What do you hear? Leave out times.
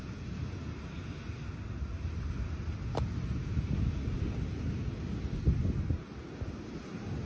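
Wind buffeting the microphone, a steady low rumble, over surf breaking on the shore.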